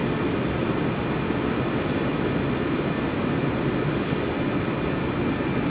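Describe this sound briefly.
HDPE blown-film extrusion line running: a steady machine drone with a constant high-pitched whine over it.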